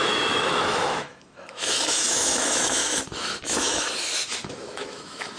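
A man slurping up a mouthful of hot ramen noodles: one long, loud slurp about one and a half seconds in, with breathy noises before it and a shorter one after.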